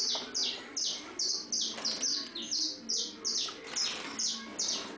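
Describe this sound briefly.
Saffron finch (canário-da-terra) singing.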